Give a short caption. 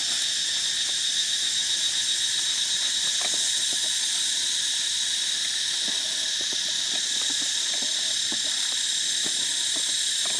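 Steady chorus of forest insects: a continuous high-pitched buzzing drone that holds unchanged throughout.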